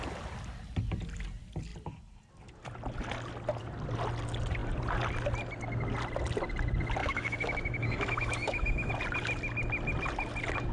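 Sea kayak paddle strokes: water splashing and dripping off the paddle blades as the kayak moves through calm water. A high pulsed trill, slightly wavering in pitch, runs for about five seconds in the middle, over a low steady hum.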